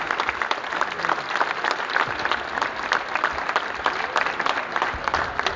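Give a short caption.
A crowd applauding: many hands clapping steadily and densely.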